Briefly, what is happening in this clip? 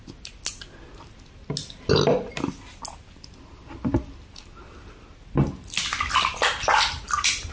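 Close-miked chewing and wet mouth smacks of someone eating eba (cassava garri) with egusi soup by hand: irregular sharp clicks and squelches.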